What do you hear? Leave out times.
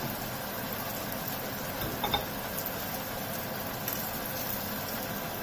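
Aubergine slices sizzling steadily as they shallow-fry in hot oil in a frying pan.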